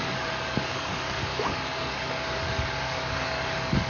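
Steady fan-like rushing noise with a faint constant hum, and a soft knock about four seconds in.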